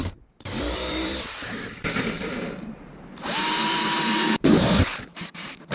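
Green Bosch cordless drill boring pilot holes through a plywood panel at the corners of a marked cut-out, heard in several short bursts. The loudest is a steady high motor whine about three and a half seconds in.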